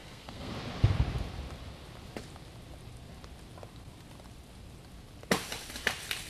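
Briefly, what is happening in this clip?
Ice-coated tree branches cracking and crashing down.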